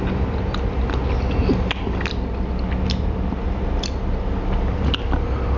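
Close-miked small handling noises: scattered light clicks and taps, about one every half second to second, over a steady low hum.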